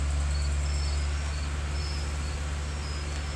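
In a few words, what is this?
engine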